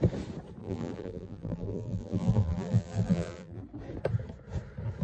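Plastic packaging being handled and worked loose close to the microphone: a low rumble of handling noise with many short clicks and knocks.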